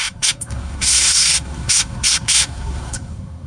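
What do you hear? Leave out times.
Airbrush spraying blue paint in separate hissing bursts.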